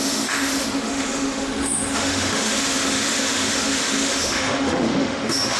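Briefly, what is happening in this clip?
Multi-head ultrasonic spot welding machine for car dashboard parts working under a steady hum, with repeated hisses of compressed air from its pneumatic heads and short high squeals as the welding horns press on the plastic.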